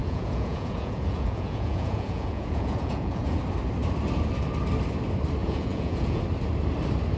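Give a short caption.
Long freight train rolling past, its cars running steadily along the rails.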